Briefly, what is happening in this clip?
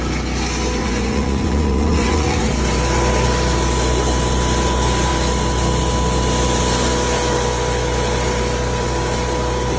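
Cattle feed grinder running steadily under load, grinding feed, with a continuous even hum.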